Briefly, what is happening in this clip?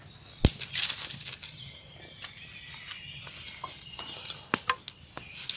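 Wood campfire crackling in irregular bursts, with a few sharp loud pops.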